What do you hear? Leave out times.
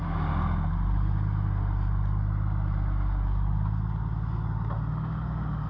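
Toyota Land Cruiser 80 Series four-wheel drive crawling slowly at low revs over a rough dirt track, a steady low engine rumble that rises and falls a little.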